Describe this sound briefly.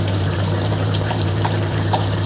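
Prawn curry in coconut milk simmering hard in a kadai: a steady run of small bubbling pops and spits over a low steady hum.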